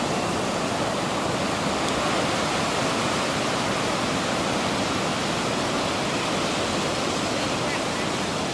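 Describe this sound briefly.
Ocean surf breaking on a beach: a steady rushing noise that holds an even level throughout.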